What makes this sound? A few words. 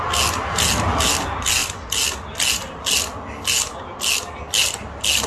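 ratchet wrench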